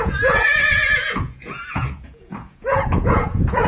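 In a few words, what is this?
pony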